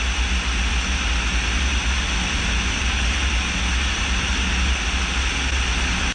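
Rushing airflow over the wing of a Russian Pacer (Orion) combat drone in flight, over the steady low drone of its propeller engine. Cuts off suddenly near the end.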